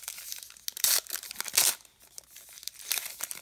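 Wrapper of a 2019 Topps Allen & Ginter baseball card pack being torn open and crinkled in the hands, in uneven crackling bursts, the loudest about one and one and a half seconds in.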